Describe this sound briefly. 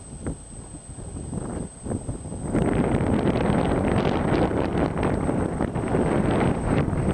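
Wind buffeting the microphone.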